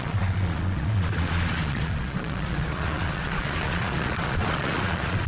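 Sea water rushing along a sailing yacht's hull as it moves through choppy water, with wind buffeting the microphone. A low steady hum runs under it, dropping out for a moment about three and a half seconds in.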